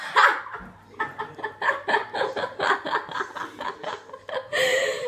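A person laughing hard in a fast run of short bursts, after a sudden loud noise at the start, and ending in a louder drawn-out cry near the end.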